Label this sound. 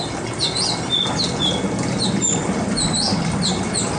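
bird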